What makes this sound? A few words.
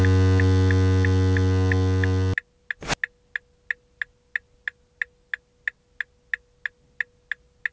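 clock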